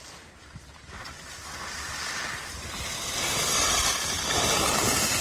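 Telemark skis sliding and scraping over packed snow as a skier carves turns close by. It builds up and is loudest about three and a half seconds in.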